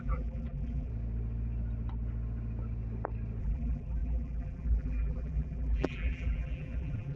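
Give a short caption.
Car engine running steadily, heard from inside the cabin while driving.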